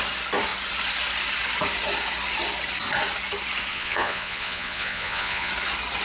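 Beef short ribs sizzling in a skillet with onions and green pepper: a steady frying hiss, broken by a few sharp pops and clicks as the pieces are moved around in the pan by hand.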